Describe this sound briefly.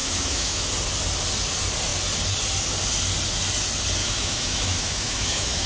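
Compressed-air paint spray gun hissing steadily as it lays clear coat onto a car bumper, with a low rumble underneath.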